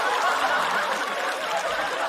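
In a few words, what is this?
audience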